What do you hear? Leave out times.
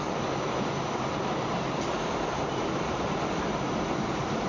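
Steady running noise of an R46 subway train heard from inside the car, wheels on rails at speed, with a thin high-pitched whine over the first part.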